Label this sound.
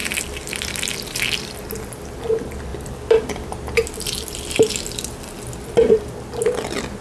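watering can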